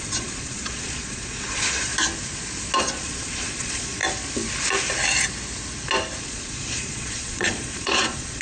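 Slotted metal spoon stirring and scraping ginger, garlic, green chili and curry leaves frying in oil in a stainless steel pot: sharp metal-on-metal clinks and scrapes roughly once a second over a steady sizzle.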